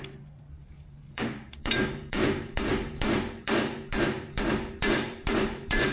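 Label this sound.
hammer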